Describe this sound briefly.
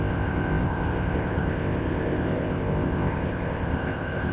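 Sanyo reefer container refrigeration unit running, its evaporator fans blowing: a steady, loud hum with a constant high whine over it, the unit cooling the box well below freezing.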